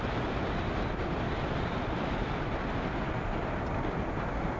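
Suzuki GS150 motorcycle on the move: a steady rush of wind over the microphone with the engine and road noise underneath.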